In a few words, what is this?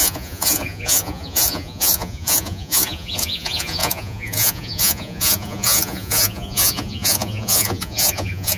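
ratchet wrench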